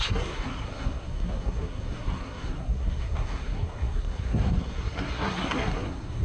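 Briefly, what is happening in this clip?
Wind buffeting the microphone on an open boat deck at sea, over the rush of waves against the hull.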